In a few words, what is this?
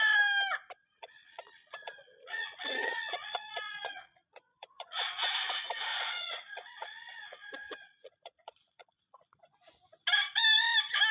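rooster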